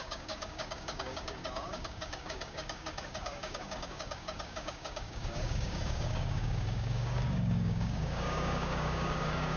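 Generac 26 kW air-cooled standby generator's V-twin engine cranking on its starter with a rapid even rhythm for about five seconds, then catching. It revs up and settles to a steady run near the end.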